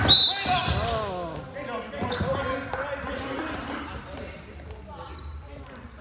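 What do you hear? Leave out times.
Basketball game in an echoing sports hall.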